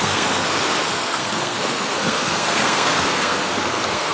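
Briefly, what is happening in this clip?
Small waves breaking and washing onto a pebbly shore: a steady rushing noise.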